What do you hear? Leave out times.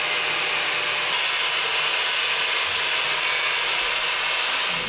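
Angle grinder grinding on a steel rod.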